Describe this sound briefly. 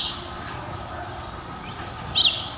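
Birds calling.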